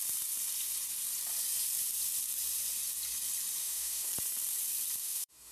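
Minced garlic sizzling in hot cooking oil in a pan, a loud steady sizzle. About five seconds in it drops suddenly to a quieter sizzle.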